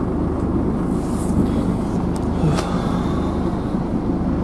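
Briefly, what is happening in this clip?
Interior running noise of a Southern Class 313 electric multiple unit under way.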